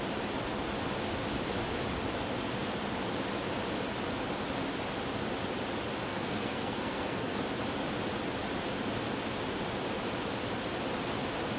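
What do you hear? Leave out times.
Whitewater river rapids rushing: a loud, steady wash of water noise.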